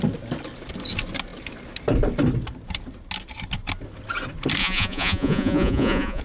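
Handling noise: irregular clicks, knocks and rustles as gear is moved about, over a low rumble, with louder bursts about two seconds in and again in the last two seconds.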